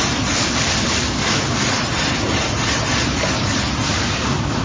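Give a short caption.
Plastic wire-harness connectors on a massage chair's control board being handled.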